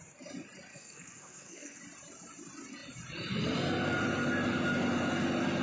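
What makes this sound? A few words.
crane engine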